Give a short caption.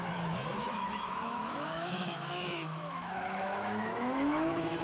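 Drift car engine revving hard, its pitch rising and falling again and again as the throttle is worked through the slide. Rear tyres screech as they spin in the smoke.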